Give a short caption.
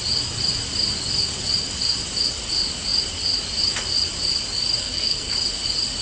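Crickets chirping faintly.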